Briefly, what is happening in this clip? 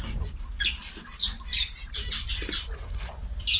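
Quail feeding: many short, irregular pecks and rustles in the seed, greens and litter, mixed with brief bird chirps.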